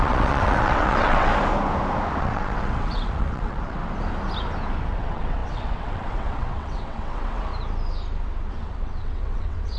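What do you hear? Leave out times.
Car driving along a road.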